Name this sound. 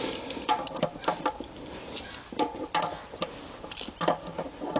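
hand tools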